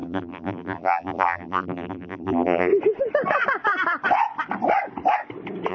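Dog barking and yipping in a run of short, sharp calls, with a few longer calls that bend up and down in pitch near the middle.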